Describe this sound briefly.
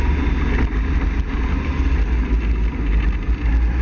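ATV engine running as the quad rides a dirt trail, its pitch rising and falling with the throttle, over a heavy low rumble.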